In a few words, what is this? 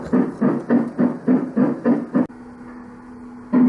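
model locomotive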